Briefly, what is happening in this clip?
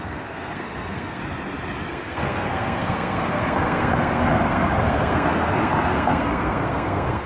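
A sedan driving past on the street.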